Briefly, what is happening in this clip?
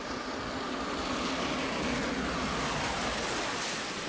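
Three-cylinder A1 Pacific steam locomotive 60163 Tornado running through a station at speed without stopping. It grows louder as it approaches and is at its loudest.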